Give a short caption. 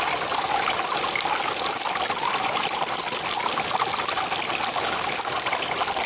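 Small shallow stream trickling and burbling steadily.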